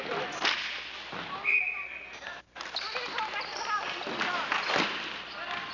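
Ball hockey play on an indoor court: several sharp cracks of sticks striking the ball and the ball hitting the boards, the loudest about five seconds in, with players calling out. The sound drops out for an instant about two and a half seconds in.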